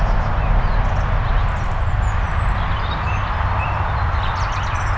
Anija metskond, Paasiku, Harju maakond, Estonia - Forest
A lot of birds.